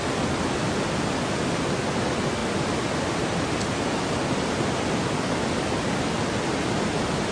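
Steady, even hiss of background noise with no distinct event, and one faint tick about halfway through.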